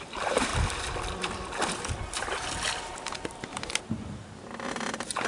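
Water splashing and sloshing, with irregular clicks and knocks and a brief quieter stretch near the end.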